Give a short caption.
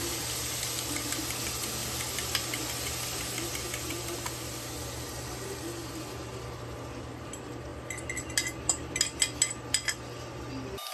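Sliced bitter gourd stir-frying in a nonstick pan.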